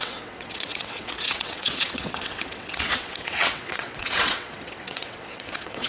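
Wrapper of a Prizm Draft Picks football card pack crinkling and tearing as it is opened by hand: a run of sharp crackles and rips, loudest a little after three and a half seconds in.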